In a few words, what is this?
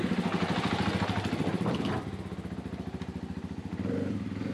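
motorcycle engine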